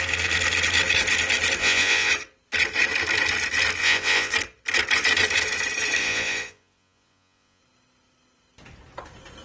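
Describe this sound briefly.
Wood being worked on a running wood lathe: a steady scraping with a fine rapid chatter over a low motor hum, as a tool or abrasive works the spinning piece. It cuts off abruptly a few times.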